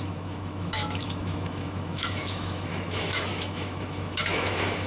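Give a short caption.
A pastry brush dabbing rum syrup onto a chocolate sponge sheet and dipping into a stainless steel bowl of syrup: scattered light taps and wet dabs at an irregular pace, over a steady low hum.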